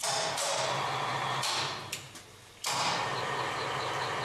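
Carriage of a Promax 26" x 120" engine lathe moved by hand along the bed ways: a metallic sliding rumble in two long pushes, with a short pause between them about two seconds in.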